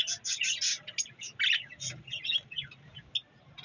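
Budgerigars chirping and chattering in quick high bursts, densest in the first second and thinning out toward the end.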